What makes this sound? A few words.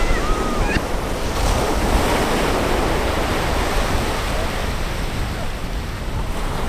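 ocean waves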